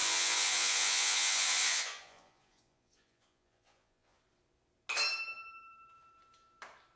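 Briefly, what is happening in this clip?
Cordless ratchet running, spinning out the 10 mm engine mounting bolts.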